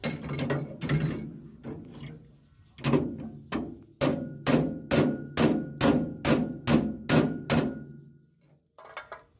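Hammer blows on steel against a rice harvester's cutter bar as its serrated blade sections are changed: a few separate strikes, then a steady run of about a dozen blows, roughly two and a half a second, with a metallic ring, stopping near the end.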